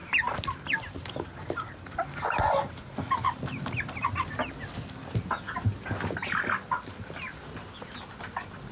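White broiler chickens clucking and peeping in short, quick calls close to the microphone, with a few sharp taps among them, the loudest about two and a half seconds in.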